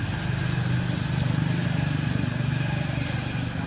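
An engine running steadily off-screen: a low, even hum with a fast pulse.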